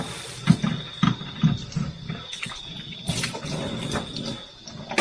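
Tap water running into a stainless steel sink while hands wash catfish under it, with repeated short knocks and splashes as the fish are handled.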